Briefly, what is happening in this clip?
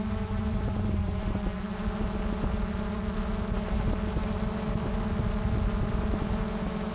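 Quadcopter drone's propellers and motors buzzing steadily in flight, a hum that holds one pitch and grows louder.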